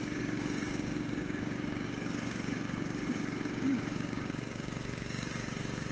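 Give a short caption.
Steady engine hum with several held tones.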